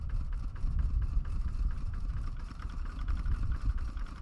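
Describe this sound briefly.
Single-cylinder diesel engine of a Kubota two-wheel walking tractor chugging with a rapid even beat as it hauls a trailer across a rice field.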